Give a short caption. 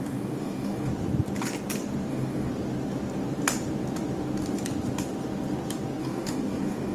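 Plastic LEGO bricks being handled and pressed together.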